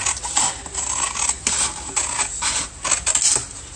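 Metal scissors snipping through cardstock in a series of short cuts, trimming small pieces off the box flaps, with one sharper click a little past three seconds in.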